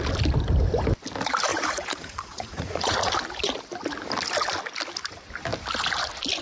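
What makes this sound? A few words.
kayak paddle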